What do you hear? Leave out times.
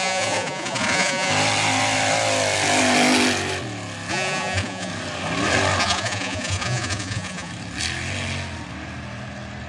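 Mega mud truck engines running hard through a mud racing course, their pitch climbing and falling with the throttle.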